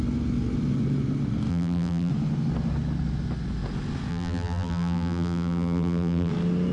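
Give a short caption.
Yamaha MT-09's three-cylinder engine heard from the rider's seat while under way, its pitch rising as it accelerates through the gears and falling back as the throttle eases, over steady wind noise.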